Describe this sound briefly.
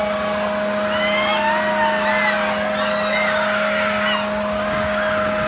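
Thrill-ride machinery running with a steady two-note hum, and many riders screaming and shouting over it.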